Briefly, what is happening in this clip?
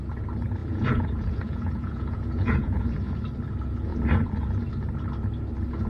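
Dishwasher running its wash cycle, heard from inside the tub: a steady pump hum under spraying water.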